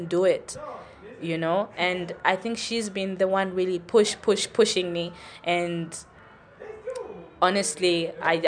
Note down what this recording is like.
A popular DJ with Joy FM in Lusaka, Petronella uses her radio platform and popularity among young listeners to raise awareness for African and Zambian culture in her radio show The Dose and dedicated programmes like Poetic Tuesday.